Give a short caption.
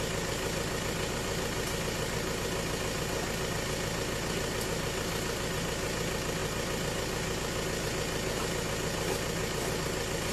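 Light truck engine idling steadily.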